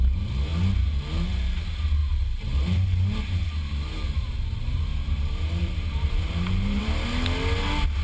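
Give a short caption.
Porsche Boxster's flat-six engine revving up and down through an autocross run, with heavy wind buffeting on the microphone.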